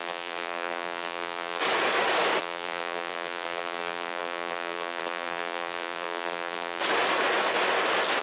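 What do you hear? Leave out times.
Kosher salt shaken from a shaker onto a raw steak: many quick, irregular rattling shakes over a steady hiss.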